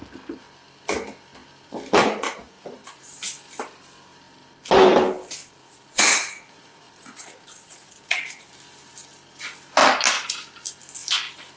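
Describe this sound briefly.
Plastic reverse osmosis filter cartridges and housings being handled: irregular clicks, taps and knocks of hard plastic.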